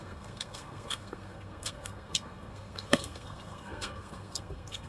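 Close-up eating sounds of crispy fried chicken: scattered sharp clicks and crackles of chewing and tearing, with one louder snap about three seconds in.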